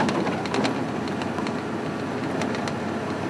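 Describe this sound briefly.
Safari vehicle driving along a rough dirt track: steady engine and road noise, with scattered knocks and rattles as it goes over bumps.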